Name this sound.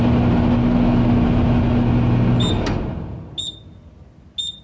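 microwave oven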